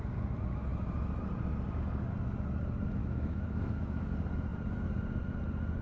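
Motorcycle engines in slow, crowded street traffic: a steady low drone, with a faint steady higher tone above it.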